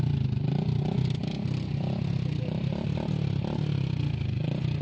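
Small motorcycle engine idling close by, a steady low hum.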